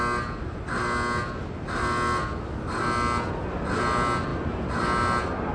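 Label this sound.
station alarm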